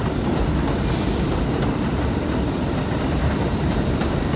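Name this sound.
subway train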